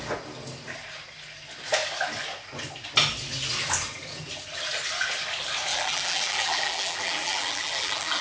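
Water running from a kitchen tap into a measuring container, starting about three seconds in after a couple of sharp knocks as the container is handled.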